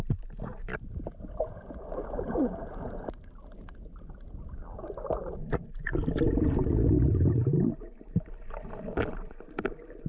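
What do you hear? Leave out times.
Underwater sound through an action camera's waterproof housing: muffled water movement and bubbling with many scattered clicks and knocks.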